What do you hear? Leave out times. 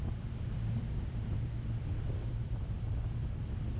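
Wind buffeting the microphone over a steady low engine drone and water rushing past the hull of a 1998 Sea Ray 330 Sundancer under way, its Mercruiser 7.4-litre (454) V8 inboards running at cruise.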